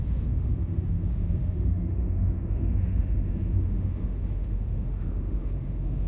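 Steady low rumble of a moving car heard from inside its cabin: engine and road noise while driving.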